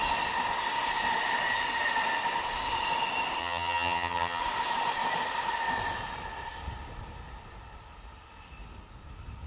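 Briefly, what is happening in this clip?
Long container freight train passing at speed.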